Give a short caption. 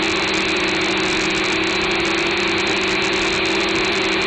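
Eachine H8C mini quadcopter's four motors and propellers whining loudly, heard close up through the drone's own onboard camera microphone.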